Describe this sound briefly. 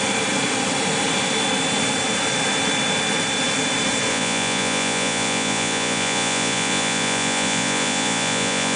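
Steady high-pitched turbine whine over a constant rushing noise from a parked AH-64E Apache attack helicopter during pre-flight, with no rotor beat.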